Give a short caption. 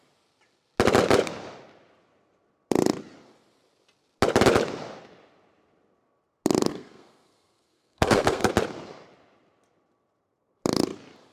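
Hall of Fame 36-shot 500-gram firework cake firing row by row.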